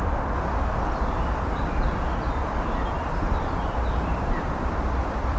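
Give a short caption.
Steady low rumble and hiss of outdoor background noise.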